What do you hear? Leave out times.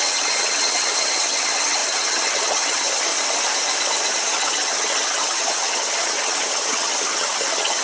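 A small stream babbles steadily, with cicadas singing over it in a steady high chorus. A pulsing cicada call fades in and out a few times.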